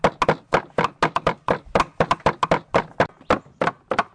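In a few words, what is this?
knife chopping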